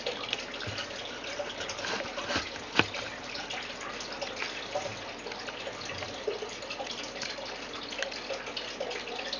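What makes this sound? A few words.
iguana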